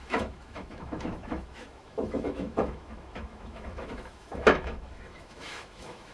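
A small wooden barn door faced with corrugated metal knocking and clunking as it is opened: a handful of separate sharp knocks, the loudest about four and a half seconds in.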